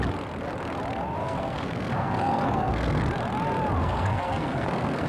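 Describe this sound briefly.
Dense layered sound collage: a steady low drone like a propeller aircraft, with garbled voices and wavering tones over it, switching abruptly several times.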